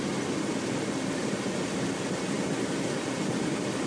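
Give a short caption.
Steady engine and road noise heard inside the cab of a military vehicle driving on a dirt road, an even drone with no changes.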